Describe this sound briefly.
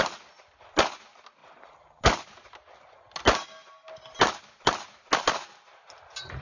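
Handgun fired in a USPSA stage run: sharp shots in quick pairs and strings.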